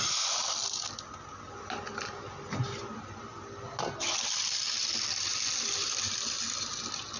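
Dry chana dal (split Bengal gram) poured from a measuring cup into a bowl, a rattling rush in the first second, then a few light clicks. From about four seconds in, water is poured over the lentils in a steady splashing stream to soak them.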